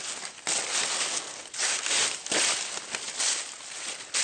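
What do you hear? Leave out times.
Footsteps crunching through dry fallen leaves at a walking pace, a crackling burst with each step.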